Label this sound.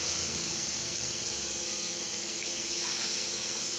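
hiss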